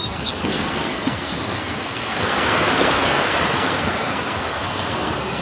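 Small, gentle waves washing onto a sandy beach, the wash swelling about two and a half seconds in and easing off again.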